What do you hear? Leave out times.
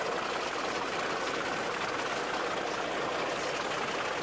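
Train running at speed, heard from on board: a steady rumble and rush of wheels on the track with clattering over rail joints.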